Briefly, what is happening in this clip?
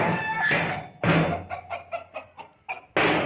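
Painted sheet-metal coop door being unbolted and swung open, with loud metal rattling and banging in three bursts.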